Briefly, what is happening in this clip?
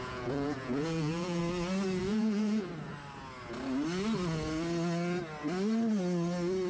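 Yamaha YZ125X two-stroke single-cylinder engine revving up and falling back over and over as the rider works the throttle and gears through the turns, with several brief throttle cuts. Heard from on the bike.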